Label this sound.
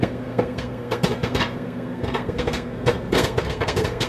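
popcorn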